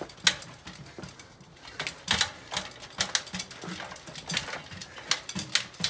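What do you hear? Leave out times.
Road bike with carbon wheels knocking and clattering on stone steps as it is hopped up a staircase one step at a time.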